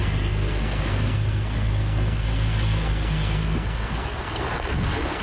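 Outboard-powered skiff under way at sea: a steady low motor hum under wind on the microphone and rushing water. About four seconds in the motor hum drops away, leaving a lighter, brighter hiss of wind and water.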